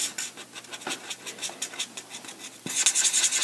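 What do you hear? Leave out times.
Felt-tip nib of a Spectrum Noir alcohol marker scratching across card in quick, repeated flicking strokes, blending the lightest grey out toward the edges. The strokes come in a steady run, with two longer stretches of denser scratching.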